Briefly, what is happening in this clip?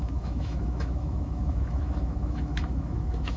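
Sea-fishing rod and reel handled as a bite is answered.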